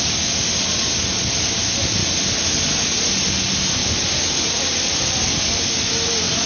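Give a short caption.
Steady noise of running drilling rig machinery: a constant loud hiss over a low hum, with a couple of faint knocks.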